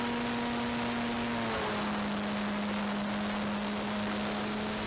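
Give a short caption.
Aerobeez MXS-R RC plane's motor and propeller running in flight, heard from an onboard camera with heavy wind noise. The drone changes pitch with throttle.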